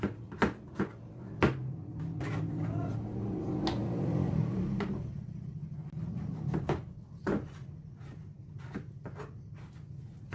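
Kitchen knife chopping green papaya on a plastic cutting board: irregular sharp taps of the blade hitting the board. A low steady hum swells in the middle, between two runs of taps.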